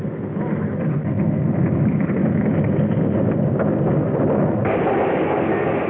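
A car's engine and road noise, rising as the car speeds along a dirt road and passes close, on a narrow-band old film soundtrack. About five seconds in it cuts abruptly to the louder, brighter rumble of a passing train.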